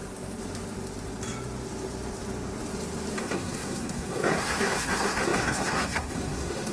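Onions and vegetables sizzling in a hot frying pan on a gas stove, stirred and turned with a metal utensil; the sizzle swells louder about four and a half seconds in, then settles.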